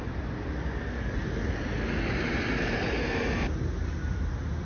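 Street traffic noise with a steady low rumble. A passing vehicle's sound swells over about two seconds, then cuts off abruptly about three and a half seconds in, leaving a quieter low rumble.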